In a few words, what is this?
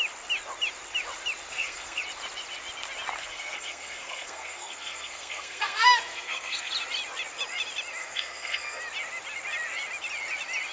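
screamer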